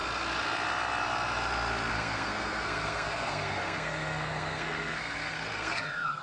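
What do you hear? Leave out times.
Electric miter saw (chop saw) motor starting with a rising whine and running at full speed while its blade cuts through wooden crown molding.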